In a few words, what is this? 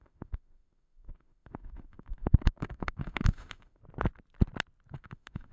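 snow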